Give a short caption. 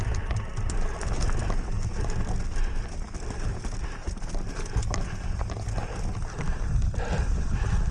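Fat bike rolling fast over a rough, leaf-covered dirt trail: a steady rumble of wind on the mic with irregular clattering and crunching as the tyres hit rocks, roots and dry leaves.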